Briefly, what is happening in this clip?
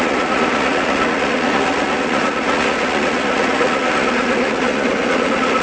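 Stainless-steel soybean cracking and hull-separating machine running steadily as it processes split soybeans, a constant mechanical hum over a steady rushing noise.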